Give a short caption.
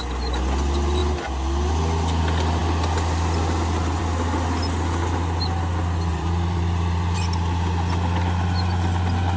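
Heavy diesel engine of a crawler bulldozer running steadily while it pushes soil.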